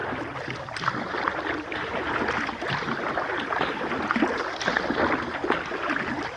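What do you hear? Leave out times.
Kayak paddle strokes splashing and dripping in slow, calm river water, coming at an irregular pace.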